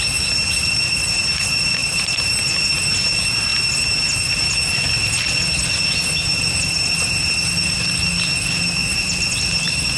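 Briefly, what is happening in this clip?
Outdoor forest ambience: a steady high-pitched drone in two tones.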